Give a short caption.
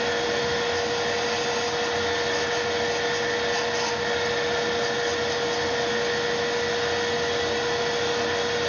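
Lathe running with a steady hum while a turning gouge cuts the spinning blank, throwing off shavings; a high hiss of the cut comes and goes in bouts as the tool is worked along the piece.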